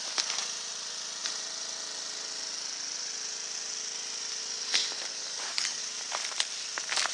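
Footsteps crunching through deep snow, sparse at first and coming in a quick run from about five seconds in, over a faint steady engine hum.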